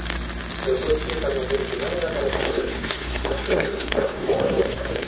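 Yakisoba, noodles with cabbage and pork, sizzling on a hot iron griddle: a steady frying hiss with frequent small crackles. Faint voices murmur underneath.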